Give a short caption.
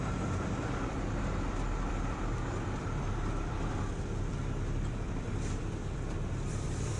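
Heavy rotator wrecker's diesel engine running steadily as the truck pulls forward.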